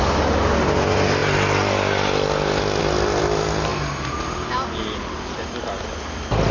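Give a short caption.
Road traffic: cars passing close by, each swelling in and fading away.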